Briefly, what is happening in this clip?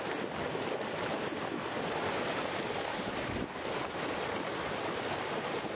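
Water cascading over a concrete fishway step at a river weir: a steady rushing and churning of white water, close up.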